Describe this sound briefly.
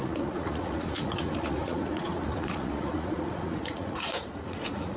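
Close-miked mukbang eating: a person biting and chewing crunchy food, including raw red bell pepper, with many short sharp crunches and wet chewing clicks over a steady low hum.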